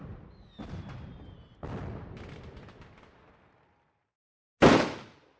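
Fireworks shells bursting in the distance, heard from inside a moving car: a few booms about a second apart, each trailing off. After a second of silence comes one much louder blast that dies away quickly.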